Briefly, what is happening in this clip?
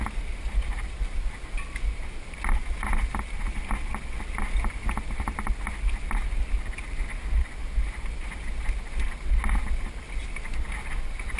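Mountain bike jolting along a rough dirt trail, picked up by a camera fixed to the bike: irregular sharp knocks and rattles from bumps over a steady low rumble.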